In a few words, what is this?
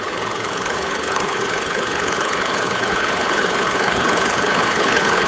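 film projector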